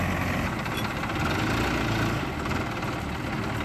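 Diesel engines running: an old JCB 3DX backhoe loader working its arm and bucket beside an idling New Holland 4010 tractor. The sound swells for a moment about halfway through, then settles back to a steady hum.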